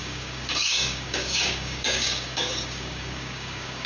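A metal utensil scraping and clinking against steel kitchenware in about four short strokes, the loudest about a second in.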